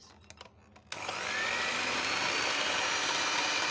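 Electric hand mixer switched on about a second in after a few light clicks: its motor whine rises briefly, then runs steady as the beaters churn sugar and oil.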